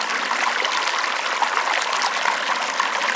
Soundscapes > Urban
Ambient sound of water running in Canal Pedro Velez, in the city of Santa Cruz de la Sierra, Bolivia.